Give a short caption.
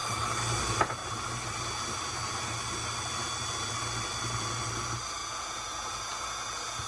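Electric blender running at a steady high speed with a whining motor, puréeing an avocado sauce thinned with a little water.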